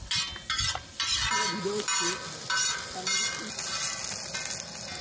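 Metal and wooden spatulas scraping and stirring scrambled egg across a large flat pan in a string of quick strokes, with the egg sizzling.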